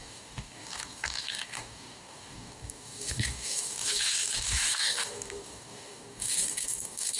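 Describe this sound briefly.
Crackling, crinkly handling noise of slime ingredients being pressed and added into a glass dish full of foam beads. Scattered sharp clicks give way to two longer stretches of crackling.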